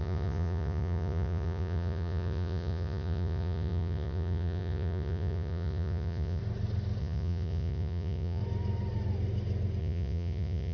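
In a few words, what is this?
freight train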